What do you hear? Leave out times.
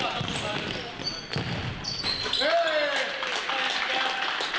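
Indoor futsal game echoing in a sports hall: players and spectators shouting, with ball kicks, thuds and shoe squeaks on the court floor.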